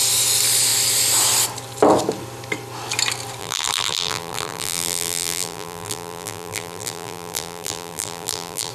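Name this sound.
spray paint can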